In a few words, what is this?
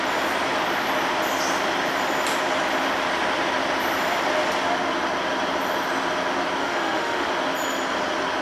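freight train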